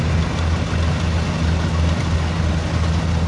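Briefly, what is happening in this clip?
Kubota DC-70X rice combine harvester running steadily while it harvests: a steady low engine drone with a broad mechanical rush from the machine over it.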